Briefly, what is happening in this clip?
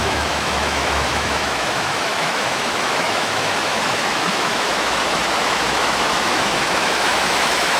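A creek running high, its fast water rushing steadily.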